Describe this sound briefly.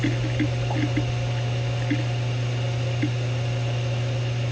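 Opened Seagate Barracuda ATA IV ST340016A hard drive running: a steady low spindle hum.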